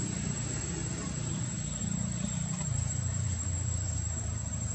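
Low, steady hum of an idling engine, its pitch dropping slightly about three seconds in, with a thin steady high whine above it.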